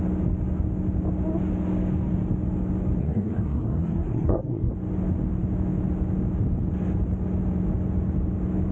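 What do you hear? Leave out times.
Wind buffeting the microphone of a camera carried aloft on a parasail, over a steady low drone.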